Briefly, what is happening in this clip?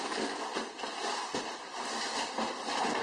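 Rustling, crinkling and scraping of a heavy plastic bag of wort being pulled out of a cardboard kit box, which is hard to get out.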